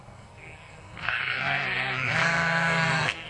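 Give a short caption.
Sheep bleating.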